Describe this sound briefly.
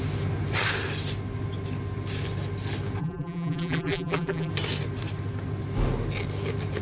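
A hand-held hacksaw blade scraping and sawing against metal in short spells of back-and-forth strokes that start and stop irregularly, over a steady low hum.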